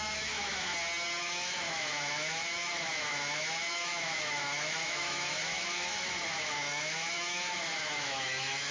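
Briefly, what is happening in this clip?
Supercharged 50cc two-stroke engine running, its pitch rising and falling over and over as it is revved up and down.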